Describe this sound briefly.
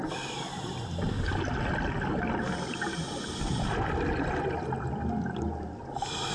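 Scuba diver breathing through a regulator underwater: short hisses of inhaled air alternating with long, gurgling rumbles of exhaled bubbles, several breaths in a row.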